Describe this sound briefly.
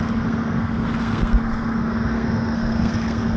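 Boat engine running at a steady pitch, a constant drone.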